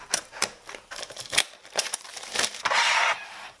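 Cardboard paint-set box and clear plastic blister tray of gouache tubes being handled: a run of clicks and taps, with a longer scraping slide about three seconds in as the tray comes out of the box.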